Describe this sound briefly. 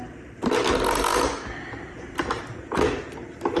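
Hard plastic clicks and knocks as the Braava robot mop and its cleaning-pad plate are handled and pressed together on a stone countertop.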